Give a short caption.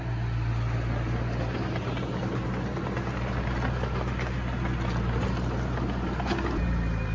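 Komatsu D20A bulldozer's diesel engine running steadily under load while pushing stone, with a few clanks.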